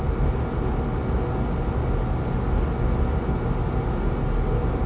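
Steady low mechanical rumble with a few faint humming tones above it, an even background drone with no distinct events.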